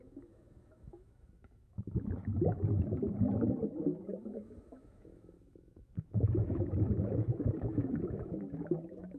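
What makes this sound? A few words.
underwater noise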